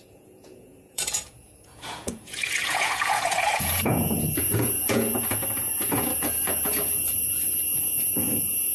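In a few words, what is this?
water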